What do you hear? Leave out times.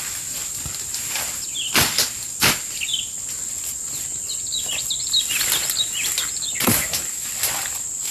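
Machete slashing through undergrowth.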